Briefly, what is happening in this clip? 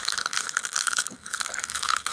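Close-miked ASMR mouth sounds: popping candy crackling and being chewed right against the microphone, mixed with the crinkle of its paper packet, in irregular bursts.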